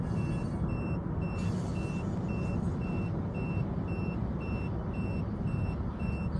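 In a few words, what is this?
speed alarm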